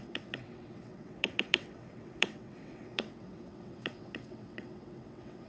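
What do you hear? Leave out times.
Irregular sharp clicks of a stylus tip tapping on a tablet's glass screen while writing, about eighteen in all.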